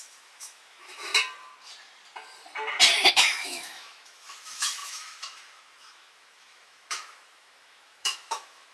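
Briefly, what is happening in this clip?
Spoons and utensils clinking and scraping against dishes and pots in short, uneven spells.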